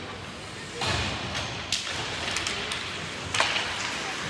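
Ice hockey play in a rink just after a faceoff: a noisy rush of play picks up about a second in, with two sharp knocks of stick and puck, the louder one about three and a half seconds in.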